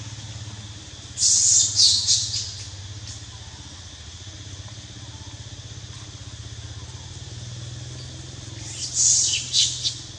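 A motor running steadily in the background, a low even hum like an idling motorcycle engine. Two short clusters of high, scratchy hiss come about one and a half seconds in and again about nine and a half seconds in.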